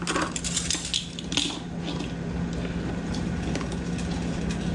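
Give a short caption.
Clinks and scrapes of a measuring spoon scooping cornstarch out of its container and tipping it into a plastic bowl of sugar.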